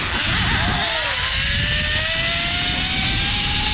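Zipline trolley pulleys running along the steel cable, a whine that rises slowly in pitch as the rider picks up speed, over a heavy rush of wind on the microphone.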